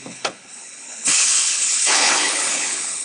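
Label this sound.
steam locomotive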